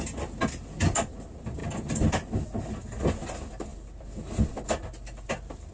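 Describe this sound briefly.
Irregular light knocks, clicks and rustling as stored gear is moved about by hand.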